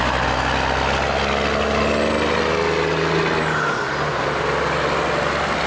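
Diesel semi truck pulling an end-dump trailer driving past, its engine running steadily and loudly over road noise.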